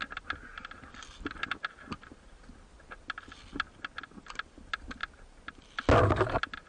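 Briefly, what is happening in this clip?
Metal climbing gear and rope clinking and scraping in many small clicks and rattles, with three louder knocks.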